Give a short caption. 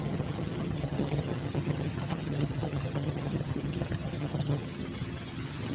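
Heavy rain pouring down through a thunderstorm.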